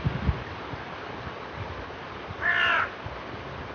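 A single short, harsh bird call, like a crow's caw, about two and a half seconds in. A few soft, low knocks come in the first half-second.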